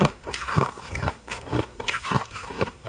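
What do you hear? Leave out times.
Close-miked biting and chewing of pressed shaved-ice blocks: a dense, continuous run of crisp crunches and crackles as the soft, grainy ice breaks between the teeth.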